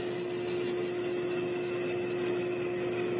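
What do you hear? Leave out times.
Band saw running with a steady hum.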